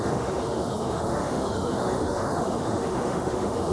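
Steady hiss of noise, fairly loud and even throughout, with no speech.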